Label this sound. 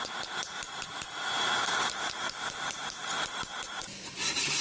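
mallet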